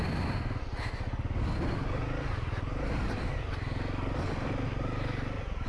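Dual-sport motorcycle engine running with a steady exhaust beat.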